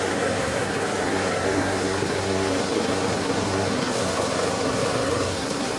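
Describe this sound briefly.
Small petrol engine of a hay chopper running steadily while hay is fed in and shredded.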